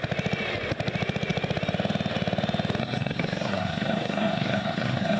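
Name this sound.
lawn mower engine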